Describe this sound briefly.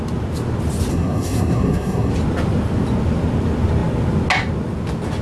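Small aluminum plate lapped by hand on a sheet of sandpaper, a scratchy hiss of strokes back and forth to sand the milled surface lines smooth. Before that, the sandpaper is handled and pressed flat with a few light clicks.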